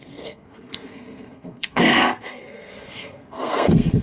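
A man breathing hard through a burning mouth after eating an extremely hot chili chip: two loud, sharp gasps or snorted exhales, about two seconds in and again near the end.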